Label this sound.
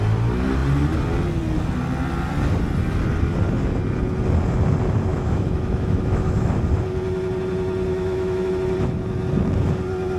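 motorcycle engine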